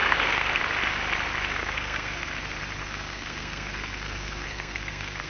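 A crackly hiss fades over the first two seconds, leaving a faint, steady background hiss with a low hum, the noise of an old film soundtrack.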